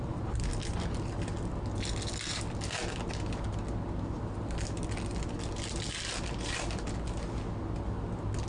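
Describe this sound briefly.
Foil trading-card packs of Panini Donruss Optic basketball being torn open and crinkled by hand.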